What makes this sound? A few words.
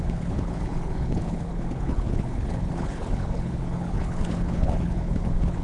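boat motor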